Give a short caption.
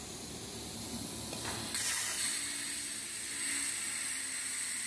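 CNC plasma cutter's torch cutting thin galvanised steel sheet: a loud, steady hiss of arc and air.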